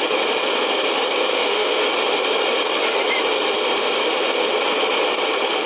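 Pork loin searing in hot oil in a nonstick skillet, sizzling steadily.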